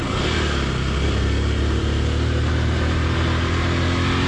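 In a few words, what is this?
motorcycle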